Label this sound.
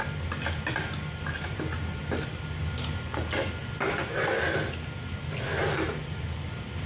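cutlery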